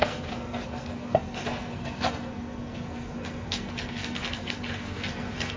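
A steady low mechanical hum with light scattered clicks and rustles over it.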